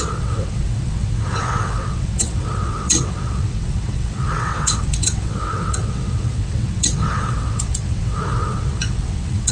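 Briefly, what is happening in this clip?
Sharp, irregular light metal clicks, about twenty in all, as small steel bearing rollers and their retainer are handled and set by hand around the crankshaft of a Harley-Davidson flathead engine's crankcase.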